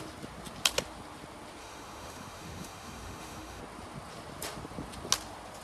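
Several sharp knocks in a batting cage, the one about five seconds in being a softball striking a composite bat on a swing, over low wind rumble on the microphone.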